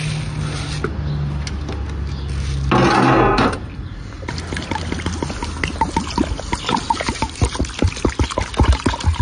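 Liquid poured briefly into a cooking pot, the loudest sound, about two and a half seconds in. It is followed by a long, irregular run of quick bubbling pops and ticks.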